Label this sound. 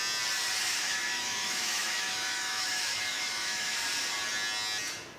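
electric trimmer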